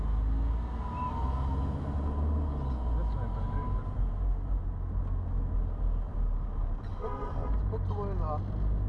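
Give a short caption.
Steady, loud low rumble of engine and road noise heard from inside a moving car in town traffic.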